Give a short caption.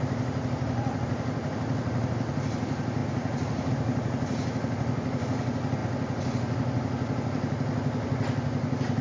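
Engine-driven concrete mixer with hoist running steadily while concrete is mixed and lifted for a roof slab, with a few sharp knocks.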